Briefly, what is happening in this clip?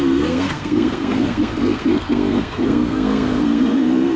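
KTM 300 XC-W two-stroke engine heard from the rider's own bike, its note rising and falling constantly as the throttle is opened and closed.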